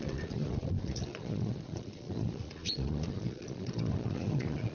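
Wood fire burning in a rusty metal drum as the wood chars for charcoal: a fluctuating low rumble with scattered crackles and pops.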